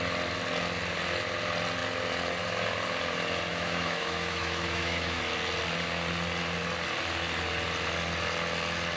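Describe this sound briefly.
Farmall H tractor's four-cylinder engine working hard under load as it pulls a weight-transfer sled, a steady heavy engine note that wavers slightly in pitch.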